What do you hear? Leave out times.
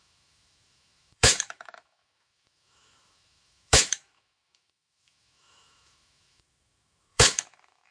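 Walther PPQ gas-blowback airsoft pistol firing single shots.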